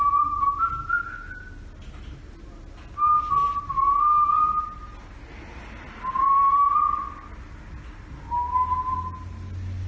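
A man whistling: four short phrases of one or two held notes each, with pauses between them, the first stepping up in pitch and the last lower and shorter.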